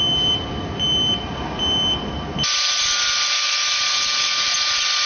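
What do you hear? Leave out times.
A factory overhead crane's warning beeper sounds a repeating high beep while it carries an aircraft wing.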